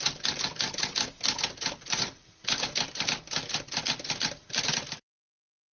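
Typewriter keys clacking in quick succession, several strokes a second, with a short pause a little past two seconds; the typing stops abruptly a little past five seconds.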